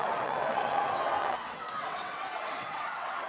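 Live sound of a high school basketball game in a gym: a ball bouncing on the hardwood court amid the voices of players and crowd. The sound changes abruptly a little under one and a half seconds in.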